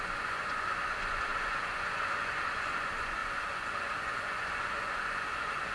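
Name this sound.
rain and water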